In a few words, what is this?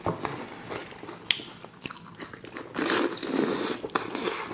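chewing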